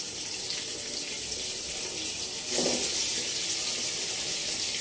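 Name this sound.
frying meat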